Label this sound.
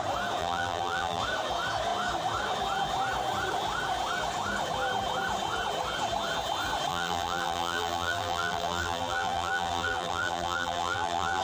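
siren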